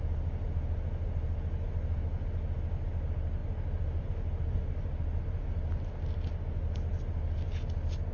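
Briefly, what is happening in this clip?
A truck engine idling, heard from inside the cab as a steady low rumble.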